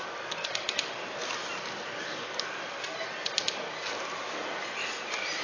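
Scattered light clicks and taps from handling things on a tiled counter, several in quick succession twice, over a steady background hiss.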